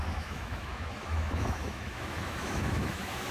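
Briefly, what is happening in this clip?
Road traffic noise: a steady low rumble of passing vehicles on a busy multi-lane road.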